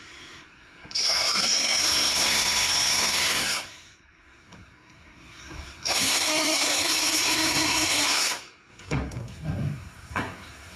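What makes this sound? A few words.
power drill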